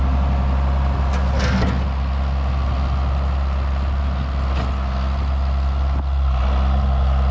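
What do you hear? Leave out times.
John Deere 7610 tractor's six-cylinder diesel engine running steadily while it pushes snow with its loader bucket.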